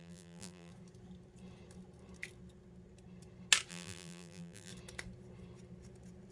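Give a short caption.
Scattered clicks, taps and knocks of a stripped stainless 1911 pistol frame, its grip panels and small screws, and a plastic parts tray being handled on a rubber bench mat.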